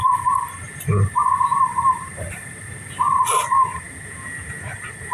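Baby macaque giving four short, wavering, high-pitched calls while being spoon-fed porridge, with a sharp click partway through.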